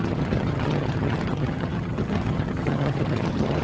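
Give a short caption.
Flame Wheel multirotor's electric motors and propellers droning steadily, heard from its onboard camera, with wind buffeting the microphone.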